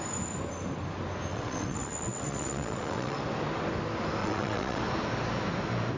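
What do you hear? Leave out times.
Street traffic, with car engines running close by: a steady low hum of motors and road noise.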